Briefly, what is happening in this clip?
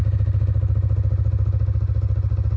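Yamaha MT-03's 321cc parallel-twin engine idling steadily, heard close to its stock muffler.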